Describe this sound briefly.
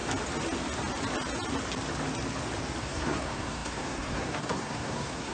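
Steady rain falling on leaves and into a puddle on pavement, with many small drop ticks.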